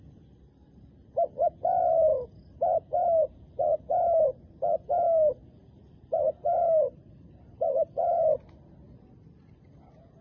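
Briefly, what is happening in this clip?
Spotted dove cooing.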